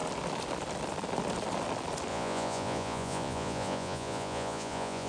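Heavy rain falling, a steady dense hiss with many individual drop hits through it.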